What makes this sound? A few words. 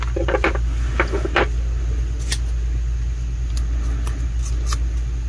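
handling noise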